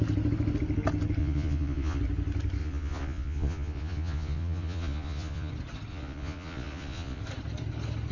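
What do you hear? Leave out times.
A motor vehicle's engine running close by, a low steady drone that slowly fades away, with a few faint clicks over it.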